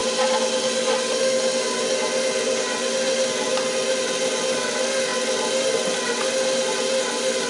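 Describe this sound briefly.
KitchenAid electric stand mixer running at a steady speed, its motor giving an even whine.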